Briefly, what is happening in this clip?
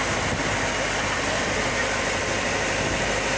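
Engine of a motorized outrigger boat (bangka) running steadily while under way, an even, constant drone heard from on board.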